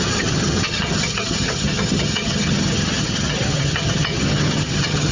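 Chopped vegetables sizzling in oil on a large flat griddle (tawa), with a steady hiss. From about half a second in, a metal utensil clicks and scrapes against the griddle as the food is stirred, with one sharper knock about three and a half seconds in.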